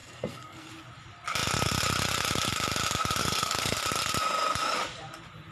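Impact wrench hammering on the top nut of a front strut held in a spring compressor. It runs for about three and a half seconds, starting about a second in: rapid hammer blows under a steady whine.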